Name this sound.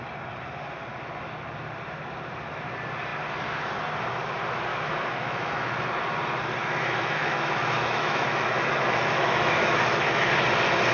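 diesel locomotive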